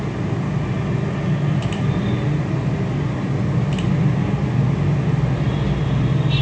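Steady low hum of background noise, with a few sharp clicks of a computer mouse placing polyline points, about two seconds apart.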